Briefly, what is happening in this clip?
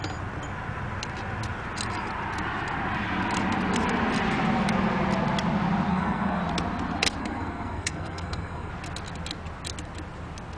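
Small metal clicks and taps as the screws and plates of a knife sharpener's steel clamp are handled.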